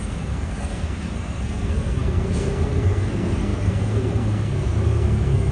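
City bus powered by a Cummins L9N natural-gas engine, heard from inside the passenger cabin, pulling away: a steady low rumble with a whine that rises in pitch from about one and a half seconds in, getting louder toward the end as the bus accelerates.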